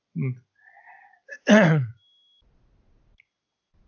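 A person sneezes once: a short voiced catch, a breath drawn in, then a loud burst falling in pitch about one and a half seconds in.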